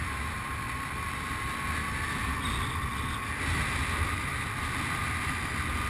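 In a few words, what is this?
ATV engine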